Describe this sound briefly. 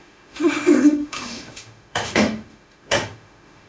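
Spoons clinking and scraping against metal dinner plates during a meal.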